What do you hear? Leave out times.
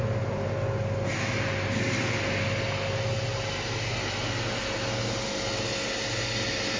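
Blast freezer's refrigeration unit running.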